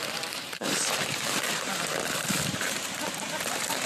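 Clear plastic bag of grain crinkling and rustling as it is handled and its closing string is pulled, with a louder rustle about a second in.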